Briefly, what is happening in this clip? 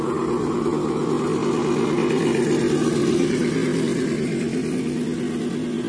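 Motor of a radio-controlled scale off-road car running steadily, its pitch rising and falling a little.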